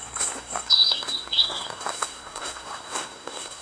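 Footsteps on the ground, with a small bird giving a few high chirps in the first two seconds.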